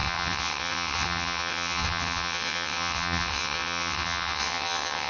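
Heat gun on its low setting blowing hot air onto damp seatbelt webbing to dry it. The air rushes steadily, swelling and easing a little in loudness.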